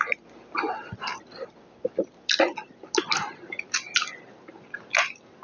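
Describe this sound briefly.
A person chewing a mouthful of ground pork mac and cheese burger with the mouth closed: soft, wet smacks and clicks at irregular intervals.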